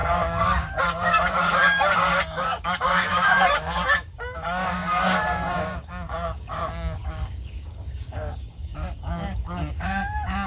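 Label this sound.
goose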